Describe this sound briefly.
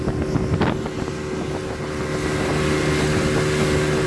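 Speedboat engine running steadily under way.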